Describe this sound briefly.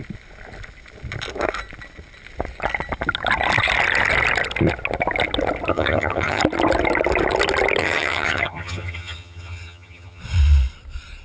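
Underwater ambience on a reef dive.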